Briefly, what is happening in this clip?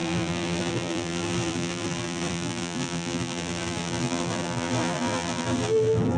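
Water spraying onto a car in an automatic car wash, heard from inside the cabin as a steady hiss that slowly grows louder.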